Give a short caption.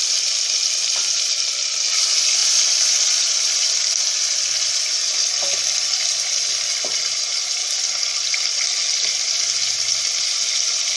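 Marinated mutton sizzling steadily as it fries in hot oil and masala paste in a pan. A few short clicks of a spoon against the pan are heard now and then.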